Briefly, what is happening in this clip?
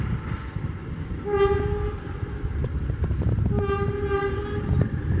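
Passenger train rolling away with a steady low rumble and scattered wheel clicks, while a train horn sounds two blasts.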